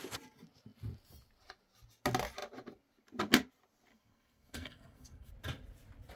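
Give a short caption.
Water sloshing and pouring in a series of short splashes, with brief pauses between them.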